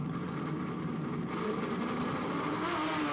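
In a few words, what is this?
car engine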